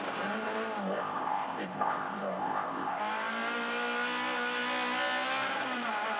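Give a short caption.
Renault Clio Sport's four-cylinder engine heard from inside the cabin, run hard at high revs up a hillclimb.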